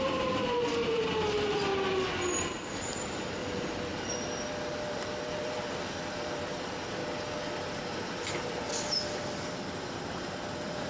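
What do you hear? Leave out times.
X'Trapolis electric multiple unit trains.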